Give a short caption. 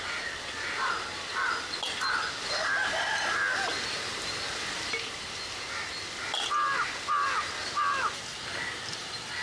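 Birds calling in the background.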